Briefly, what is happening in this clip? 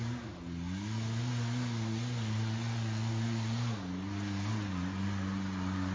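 Four-cylinder rock bouncer buggy engine revving hard under load on a hill climb. The revs dip sharply and climb again several times as the throttle is lifted and reapplied.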